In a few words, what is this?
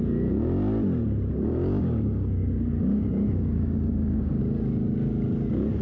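ATV engine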